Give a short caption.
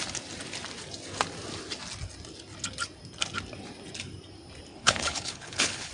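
Grapevine leaves and shoots rustling and tearing as they are stripped from the branches, in irregular bursts with a few short sharp clicks.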